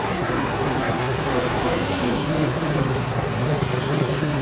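A motor vehicle's engine running steadily, with street traffic around it.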